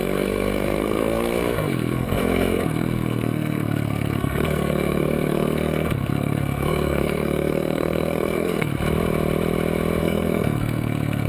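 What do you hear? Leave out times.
Off-road vehicle engine heard on board while riding a dirt trail, steadily loud, its pitch climbing in long sweeps and dropping back several times as the rider accelerates and shifts or lifts off the throttle.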